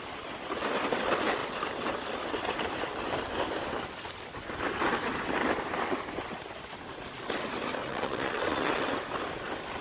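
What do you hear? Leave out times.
Skis and snowboard scraping and swishing over packed snow while sliding downhill.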